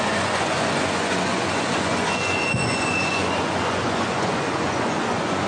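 Steady running noise of a car rolling slowly. There is a single sharp knock about halfway through, with a brief high squeak around the same moment.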